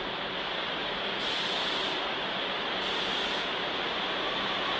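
An IRT R62A subway train approaching through the tunnel toward the platform: a steady rushing roar of wheels on rail that grows slightly louder.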